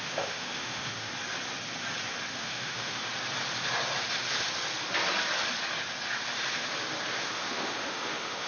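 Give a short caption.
Plastic crusher running steadily with a continuous loud rushing noise, with a few sharp knocks and clatters of hard plastic scrap.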